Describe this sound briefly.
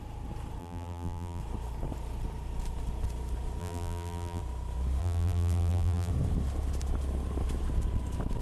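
Honda Activa 125 scooter's single-cylinder four-stroke engine running under way on a rough dirt trail.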